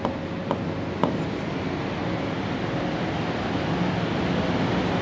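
A few light taps of a stylus on an interactive board screen in the first second and a half, over a steady hiss that slowly grows louder.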